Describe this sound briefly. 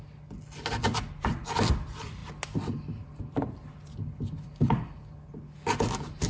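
Chef's knife cutting through hard raw sweet potato on a plastic cutting board: irregular knocks as the blade hits the board, with the blade rubbing through the dense flesh between them.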